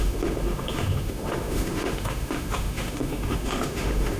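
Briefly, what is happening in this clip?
Close-miked chewing and biting of grilled lamb rib meat off the bone, a run of irregular short clicks and crackles.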